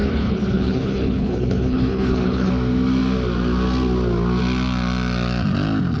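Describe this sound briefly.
ATV engine running hard under throttle, its pitch rising and falling.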